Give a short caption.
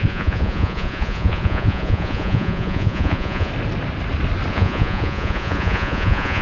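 Wind buffeting the microphone of a mountain bike's camera, over tyre noise on a dirt trail and frequent small rattles and clicks from the bike on rough ground.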